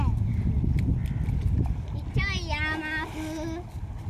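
A person calls out with one long drawn-out shout, starting about two and a half seconds in and lasting over a second, over a low rumbling noise that fills the first half.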